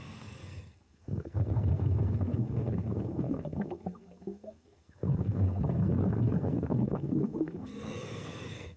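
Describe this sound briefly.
Scuba diver breathing through a regulator underwater: a short high hiss on each inhale.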